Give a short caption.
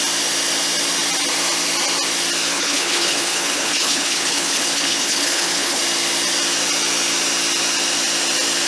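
1800-watt, 2300 psi electric pressure washer running steadily, its motor and pump humming with a high whine under the hiss of a 15-degree fan of water spraying onto a mossy wooden deck.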